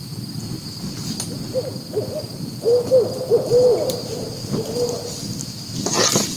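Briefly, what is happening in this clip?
An owl hooting.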